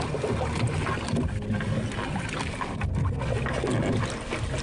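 Water sloshing and lapping against the hull of a small outrigger fishing boat, with scattered light knocks and handling noise.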